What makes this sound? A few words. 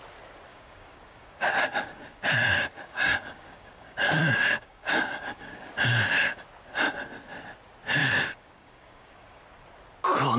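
male voice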